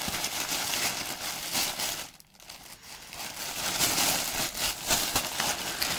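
Plastic mail bag crinkling and rustling as it is handled and opened, in irregular bursts of crackle with a short pause about two seconds in.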